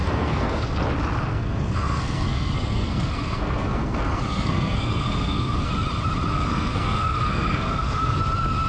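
CYC X1 Pro Gen 2 electric mid-drive motor on a mountain bike running at full power: a high whine that comes in after a couple of seconds and climbs slowly in pitch as the bike speeds up to around 50 km/h, then stops near the end. Heavy wind rumble on the microphone and tyres rolling on a gravel track run under it.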